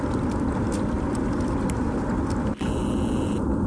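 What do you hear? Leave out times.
Steady low outdoor rumble, even and unbroken, with no duck calls or other distinct sounds standing out.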